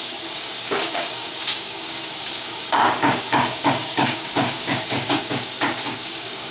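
A quick run of about ten knocks, roughly three a second, starting about three seconds in with the loudest one and fading over the next few seconds.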